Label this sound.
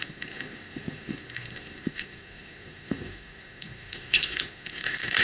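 slime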